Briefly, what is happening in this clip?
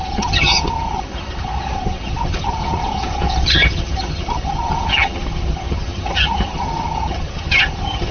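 Wild birds chirping in short, high calls, repeated many times, over a mid-pitched call that pulses on and off and a steady low hum.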